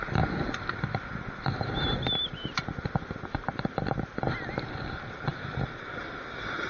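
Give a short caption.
Irregular knocks, clicks and rustling of varying strength over a steady background hiss.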